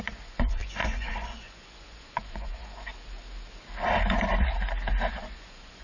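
Wind rumbling on the microphone, with a few sharp clicks and knocks in the first couple of seconds and a louder rustling patch about four seconds in.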